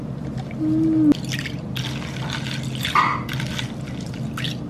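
Coffee poured over ice cubes in a plastic tumbler, splashing and dripping, then ice clinking as a metal spoon stirs it. A brief low tone ending in a click sounds about a second in.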